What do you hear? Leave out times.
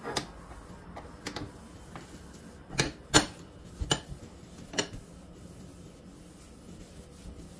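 Cloth wiping and rubbing over a stainless steel gas hob, with a scatter of sharp clicks and knocks on the metal.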